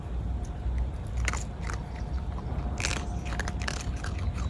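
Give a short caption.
Raccoon dogs crunching and chewing dry kibble pellets, a quick irregular run of crunchy bites, over a steady low rumble.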